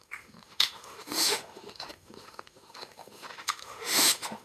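Close-miked eating of udon noodles: soft wet chewing and mouth clicks, with two slurps of the noodles, one about one and a half seconds in and a louder one near the end.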